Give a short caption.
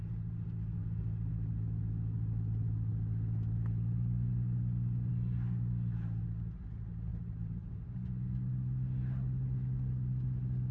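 Honda Accord's engine droning steadily inside the cabin at cruising speed, with road noise.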